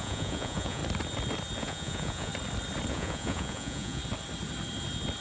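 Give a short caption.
CH-47 Chinook helicopter hovering with steady rotor noise and a high turbine whine.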